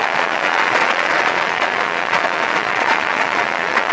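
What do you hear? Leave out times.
Large concert crowd applauding steadily, with a few short voices calling out above the clapping.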